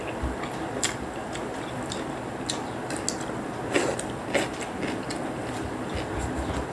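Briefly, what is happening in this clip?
Two people eating rice and curry with their fingers: chewing and mouth sounds, with scattered short clicks of hands and food against the plates and a few louder smacks.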